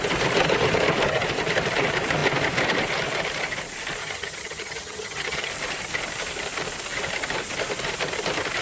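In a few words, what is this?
gunshot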